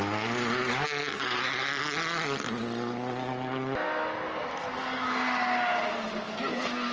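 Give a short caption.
Rally car engines at racing speed passing one after another, the pitch climbing as each revs out and dropping at gear changes and lifts.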